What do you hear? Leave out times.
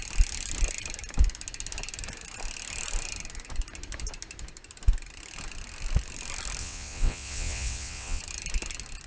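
Mountain bike descending a dry dirt trail: the rear hub's freewheel ticks while coasting, the knobby tyres crunch over the dirt, and the bike knocks and rattles over bumps.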